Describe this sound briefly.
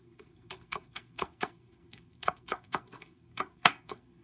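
Chef's knife chopping fresh leafy herbs on a cutting board.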